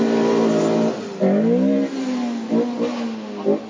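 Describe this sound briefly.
Car engine revving hard.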